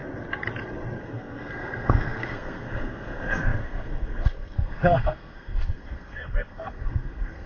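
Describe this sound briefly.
Surf washing through the shallows and around a surfboard as it is pushed out through the whitewash, with scattered splashes and knocks.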